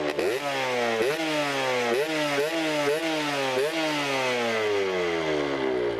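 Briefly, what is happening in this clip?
Honda Nova Dash's two-stroke single-cylinder engine running steadily.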